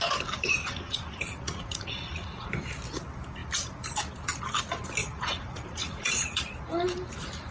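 Close-up eating sounds: chewing and wet mouth clicks from eating a spicy cucumber salad, with light clinks of a fork on the plate, in short irregular snaps.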